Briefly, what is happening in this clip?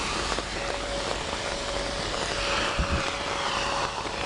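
A tornado warning siren sounds a steady single tone over the hiss of falling rain.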